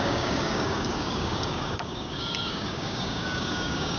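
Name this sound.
ambient noise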